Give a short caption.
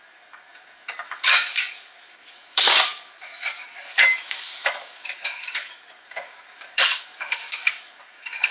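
Irregular metallic clicks, taps and clinks as a pressed-steel Tonka toy dump truck is handled, its dump bed's hinge pin worked in with needle-nose pliers.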